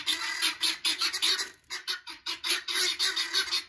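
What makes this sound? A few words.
poultry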